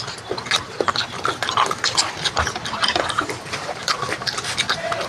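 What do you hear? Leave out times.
Close-up chewing and lip-smacking while eating fried banana cue: an irregular run of short smacks and clicks.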